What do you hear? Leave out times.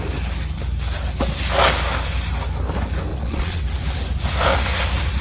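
A sponge full of shaving-cream foam being slowly squeezed, the foam squishing and crackling.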